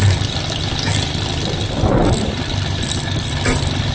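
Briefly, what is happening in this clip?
Minimax 1100R ultralight's engine idling steadily with its propeller turning while the aircraft taxis, with a few sharp knocks and rattles over it.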